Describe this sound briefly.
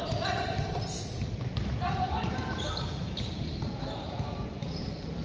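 Basketballs bouncing on a gym court, with indistinct shouts and calls from players across a large, open hall.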